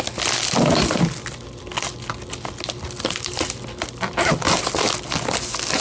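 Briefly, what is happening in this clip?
Packaging crinkling and crackling in irregular bursts as it is worked open by hand, hard to open.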